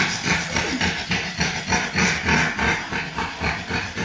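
A French bulldog and a boxer panting hard, quick rasping breaths at about three a second: the dogs are worn out after play.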